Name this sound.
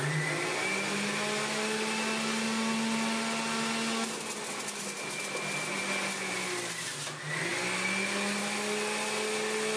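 juicer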